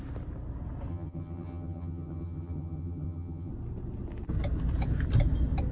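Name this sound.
car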